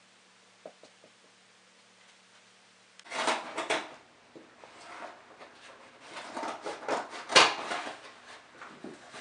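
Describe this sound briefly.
A cardboard shipping box being torn open by hand: packing tape ripped off and the flaps pulled back, irregular scraping and rustling of cardboard with several sharp, loud tearing snaps.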